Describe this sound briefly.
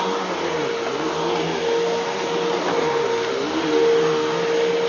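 Upright vacuum cleaner running steadily on a rug.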